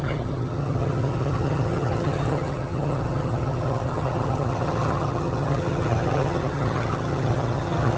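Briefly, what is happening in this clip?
Honda CB1000R's inline-four engine, through its stock exhaust, running at a steady pitch as the motorcycle is ridden along.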